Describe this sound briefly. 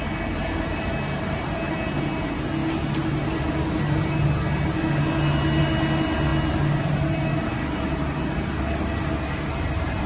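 Running CNC machine tools.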